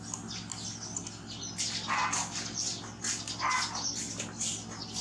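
Short animal squeaks and chirps, three of them louder than the rest, over a steady low hum.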